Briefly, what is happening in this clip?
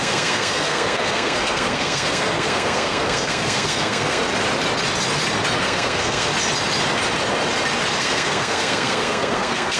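A double-stack intermodal container train's well cars rolling past, their steel wheels on the rails making a steady, unbroken noise.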